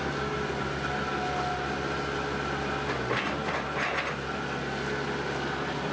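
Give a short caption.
Hitachi EX120 hydraulic excavator's diesel engine running under load with a steady hydraulic whine that shifts in pitch as the boom and bucket work.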